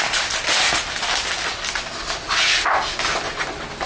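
Paper rustling as a hardcover picture book's pages are handled and turned: a few soft swishes, the clearest about a second in and near three seconds in.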